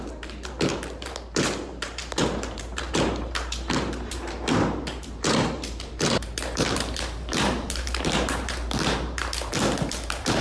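Dance shoes tapping and stamping on a wooden studio floor: a quick, irregular run of sharp taps and thuds, about three a second.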